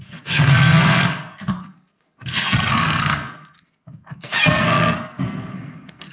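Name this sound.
impact driver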